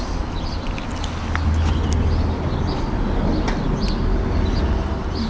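Steady low outdoor rumble with a few faint clicks and small high chirps scattered through it.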